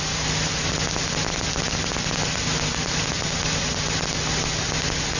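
Steady hiss and hum with irregular crackling clicks starting about half a second in: static and crackle on the soundtrack of a silent old film transfer.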